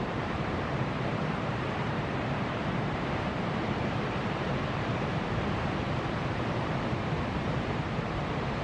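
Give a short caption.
Heavy ocean surf: large waves breaking in a continuous rush of white water, with wind buffeting the microphone.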